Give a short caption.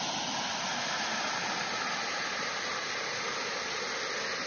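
Small waterfall rushing with a steady noise of falling water, running high and rough.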